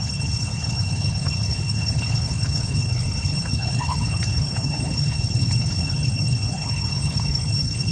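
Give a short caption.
Steady outdoor ambience: a continuous low rumble under a steady high insect buzz at two pitches, with a few faint short rising chirps scattered through.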